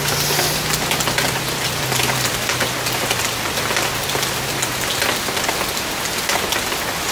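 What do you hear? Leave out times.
Rain falling on rainforest foliage: a steady patter with frequent separate drops striking close by at irregular intervals.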